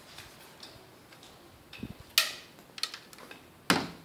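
Plastic latch and aluminium frame of a mosquito screen being handled: a few sharp clicks and clacks in the second half, the loudest about halfway and just before the end.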